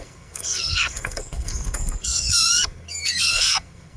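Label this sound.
shrike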